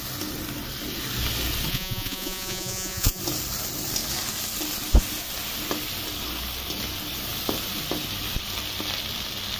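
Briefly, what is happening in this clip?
Potato chunks and tomato pieces sizzling in hot oil in a karahi while being stirred with a spatula, which knocks against the pan a few times.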